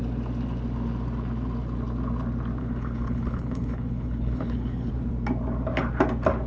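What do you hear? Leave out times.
Metal spoon clinking against a ceramic mug and a tin as drink mix is scooped in, in scattered sharp taps.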